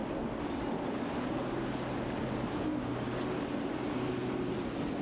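Outboard motor of a small skiff running at speed, its engine note wavering a little in pitch, over a steady rush of surf and spray.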